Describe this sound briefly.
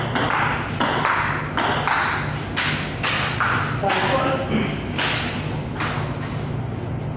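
Table tennis rallies: the ball clicking off paddles and the table in quick runs of strokes, with short pauses between points, over a steady low hum.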